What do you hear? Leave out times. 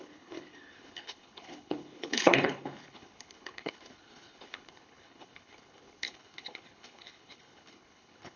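Scattered small clicks and taps from small parts being handled on a tabletop.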